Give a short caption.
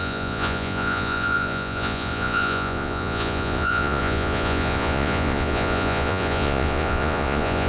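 Milan street trams running on rails set in cobbles.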